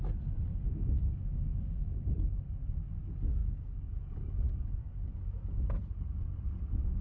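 Steady low rumble of road and engine noise inside a pickup truck's cab while it tows a boat trailer. A few faint ticks and knocks come through. A vibration is felt at this moment, and it turns out to come from a trailer wheel working loose on its hub.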